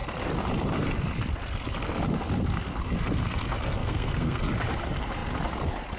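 Mountain bike being ridden on a dirt trail: wind rumbling on the microphone, with tyre noise and frequent small knocks and rattles from the bike over rough ground.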